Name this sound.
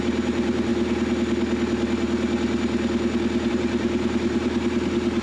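excavator engine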